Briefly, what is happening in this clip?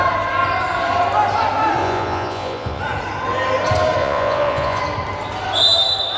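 Basketball bouncing on a hardwood court during play in a large, echoing gym.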